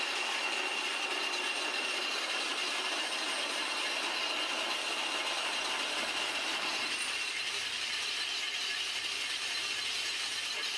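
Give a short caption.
Metal lathe running steadily.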